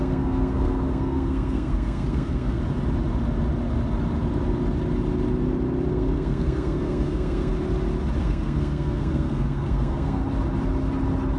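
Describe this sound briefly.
Car engine pulling at track speed, heard from inside the cabin under heavy road and wind rumble; its pitch rises and falls steadily as the throttle is worked, with no shifts or breaks.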